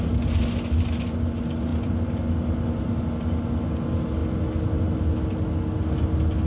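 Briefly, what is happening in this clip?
Leyland Atlantean bus with Alexander body heard from inside the saloon.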